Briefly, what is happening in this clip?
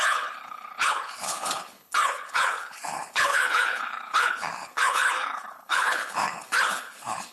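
Small terrier growling and barking in short, loud bursts.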